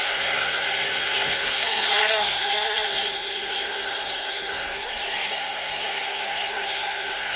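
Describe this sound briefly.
Bergmann Stunner 150 W handheld car vacuum cleaner running, a steady motor whine with suction hiss as its narrow nozzle is drawn over the door sill and seat.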